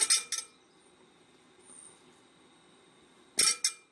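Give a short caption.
Carrot chunks dropped into a cast iron pot, clinking against the pot and a metal serving spoon. There is a faint knock.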